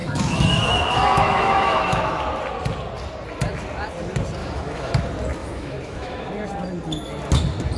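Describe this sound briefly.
Volleyball rallies in a large, echoing gym: several sharp smacks of the ball being hit.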